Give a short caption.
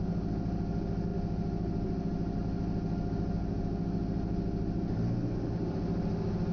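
Fortschritt tractor's four-cylinder diesel engine running while plowing snow, heard inside the cab.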